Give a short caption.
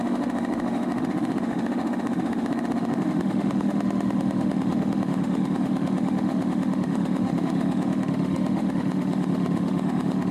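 Sachs Dolmar 61cc single-cylinder two-stroke engine on a large RC model plane running steadily with its propeller turning.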